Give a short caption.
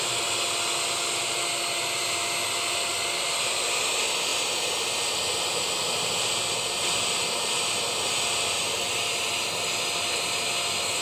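Canister vacuum cleaner's motor running steadily with a constant whine, blowing air out through the exhaust vent by its wheel.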